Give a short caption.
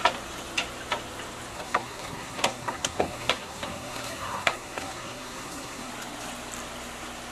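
Aquarium water splashing and dripping in short, irregular bursts as a fine-mesh fish net is swept through a tank and lifted out, and fry are tipped into a bucket of water. A steady low hum runs underneath.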